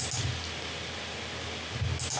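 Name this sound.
computer mouse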